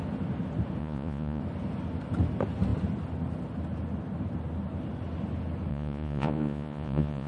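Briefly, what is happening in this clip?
Steady low rumble of a car driving on rain-wet city streets, heard from inside the cabin.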